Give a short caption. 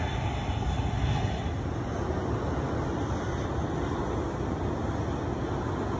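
Jet airliner engines running on the runways.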